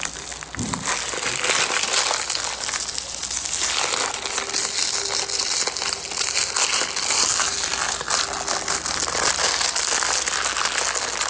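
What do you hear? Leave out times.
Thin plastic packaging crinkling and rustling continuously, with many small crackles, as an MRE spoon is worked out of its clear plastic sleeve by hand.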